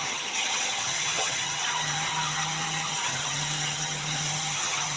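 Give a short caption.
Sawmill band saw running, its blade ripping long boards off a mahogany log, a loud, steady mechanical noise with a high hiss.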